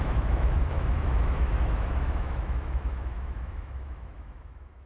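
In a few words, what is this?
ambient noise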